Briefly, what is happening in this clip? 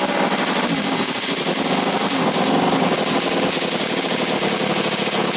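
Grasstrack motocross bike with a Kawasaki Ninja two-stroke engine, running through its exhaust.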